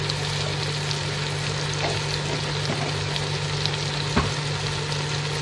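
Fish pieces in a tomato masala sizzling steadily in a cooking pot, over a steady low hum. One sharp knock about four seconds in.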